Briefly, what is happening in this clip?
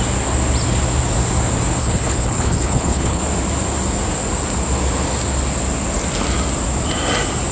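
A steady, high-pitched drone of insects calling without a break, with a low rumble underneath.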